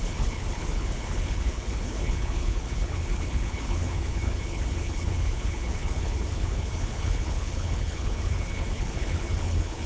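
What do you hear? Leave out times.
Steady low drone of a ship's engine-room machinery heard inside the engine control room.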